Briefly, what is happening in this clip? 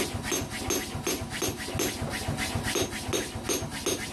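Hand hammer striking a steel cleaver blade held on a round steel anvil block while it is hand-forged.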